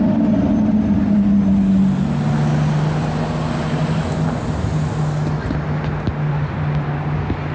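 Engines in city traffic; from a little over one and a half seconds in, the steady low note of a Ferrari FF's V12 moving at low revs. Two short clicks come about two-thirds of the way through.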